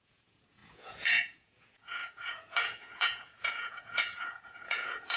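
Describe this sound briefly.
Small metal parts clinking and scraping.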